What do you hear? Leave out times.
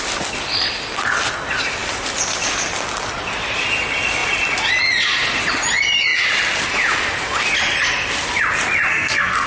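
Forest birdsong: a dense mix of whistles, chirps and repeated downward-sweeping calls.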